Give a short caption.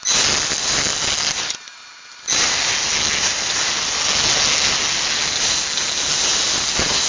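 Lathe gouge cutting a spinning piece of root wood.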